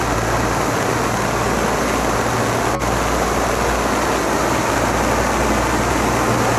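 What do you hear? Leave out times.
Black Cat Silver Rain conic fountain firework burning, a steady hiss of spraying sparks that grows gradually louder as the fountain builds.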